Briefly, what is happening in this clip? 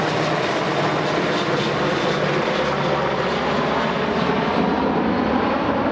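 Two UH-60J Black Hawk rescue helicopters and a U-125A twin-engine jet flying past overhead in close formation: a steady combined rotor beat and engine noise.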